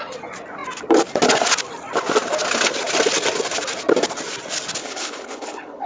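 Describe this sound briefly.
Hands handling a torn cardboard box and an empty plastic jerrycan: a few sharp knocks.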